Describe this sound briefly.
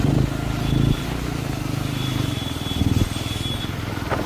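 Motorcycle riding along a road: a steady low engine and road rumble with a few brief louder surges.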